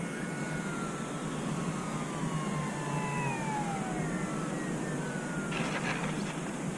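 A faint motor whine of several tones together, held steady and then gliding slowly down in pitch over a few seconds, with a brief rustle near the end.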